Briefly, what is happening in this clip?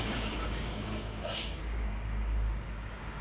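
Heavy diesel tractor-trailer engine running steadily as the rig hauling a loaded excavator lowboy moves off, with two short bursts of hissing air from its brake system.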